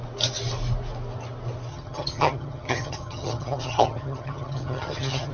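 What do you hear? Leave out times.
Hands picking at and handling the plastic-wrapped packaging of a boxed display case: scattered small clicks, taps and scratches, over a steady low hum.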